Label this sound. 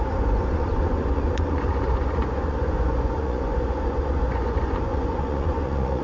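bird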